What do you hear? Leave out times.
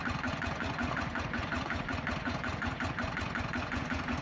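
A diesel engine idling steadily with a fast, even pulse.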